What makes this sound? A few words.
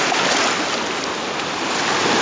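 waves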